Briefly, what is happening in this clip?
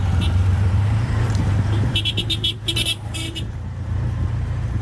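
Tuk-tuk (auto-rickshaw) engine running with a steady low drone as it rides through street traffic.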